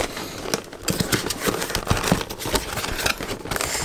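Cardboard figure box being opened by hand and its clear plastic inner tray slid out: scraping and rustling of cardboard and plastic, with many small clicks and taps.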